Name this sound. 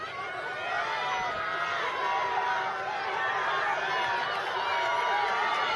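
starting pistol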